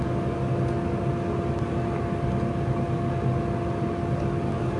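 Steady background hum: a constant drone with a faint even hiss, unchanging throughout.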